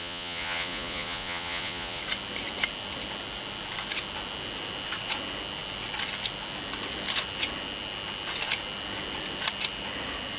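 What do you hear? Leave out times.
Scattered small metallic clicks and taps of tweezers against an angle grinder's armature and gear housing as they are handled, over a faint steady high-pitched hum.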